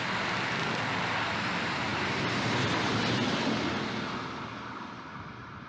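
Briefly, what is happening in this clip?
Rolling-highway freight train behind a red electric locomotive, lorries riding on flat wagons, passing at speed.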